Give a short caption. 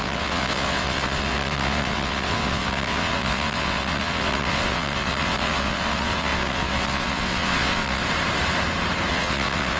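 Mount Washington Cog Railway locomotive and coach coming down the rack track, with a steady, continuous running noise and no distinct knocks.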